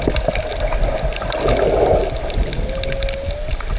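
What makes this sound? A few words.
water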